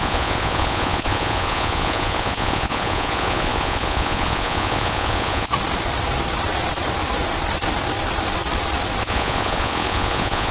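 Computer mouse button clicking: about ten separate sharp clicks at uneven intervals, faint over a low steady hiss.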